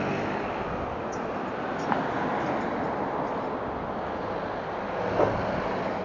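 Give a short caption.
Steady street traffic noise from passing cars and motorcycles.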